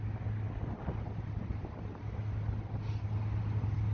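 A steady low hum over an even outdoor noise floor.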